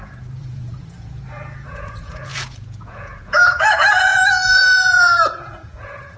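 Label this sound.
rooster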